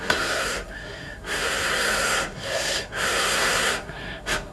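A person blowing on hot food to cool it: three breathy blows, each lasting about a second, the middle one the longest.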